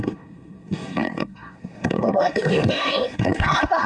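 A child making loud, high-pitched wordless vocal noises with sliding pitch, starting about halfway through, among a few knocks from the phone being handled; the first half holds only short scattered sounds.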